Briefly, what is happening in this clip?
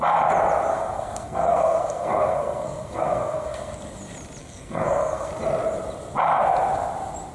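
European roe deer barking.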